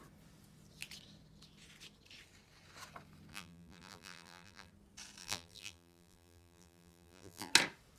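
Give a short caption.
Paper pages and strips of washi tape being handled on a desk: scattered short rustles and crinkles.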